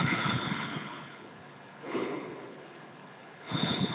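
A woman's audible breaths close to the microphone, three in all, roughly every second and a half to two seconds, the first the loudest, while she holds a strenuous core-strength twist.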